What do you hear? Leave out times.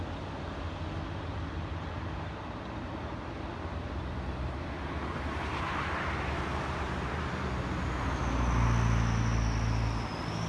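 Road traffic.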